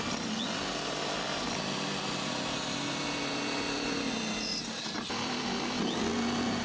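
Electric drill running steadily while drilling holes in a circuit board; its pitch wavers now and then, with a brief dip a little past four and a half seconds in.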